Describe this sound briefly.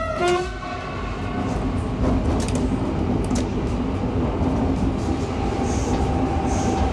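Cab of a Newag Impuls electric multiple unit running into a station: a steady running rumble with the hum of the traction equipment.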